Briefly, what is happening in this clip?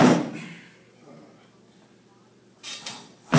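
Feet landing hard on a jump training platform after jumps.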